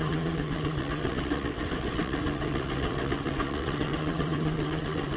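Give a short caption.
Belt-driven Waterous circular sawmill powered by a George White steam traction engine. The saw spins free with a steady hum.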